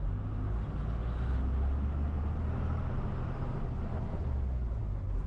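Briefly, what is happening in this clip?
Tata 1613 container truck's diesel engine droning steadily under way, with road noise.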